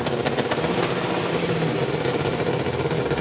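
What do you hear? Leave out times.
Drag-race car engines at high revs. One is held at a steady pitch through a tyre-smoking burnout.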